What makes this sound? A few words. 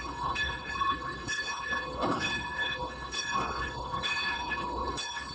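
locomotive bell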